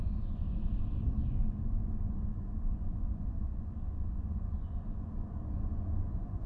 Birstonas observation tower - 50 meters high metallic building. Contact microphones recording.